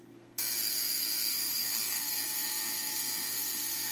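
Coil tattoo machine buzzing steadily as its needle works into the peel of an orange; it starts about half a second in.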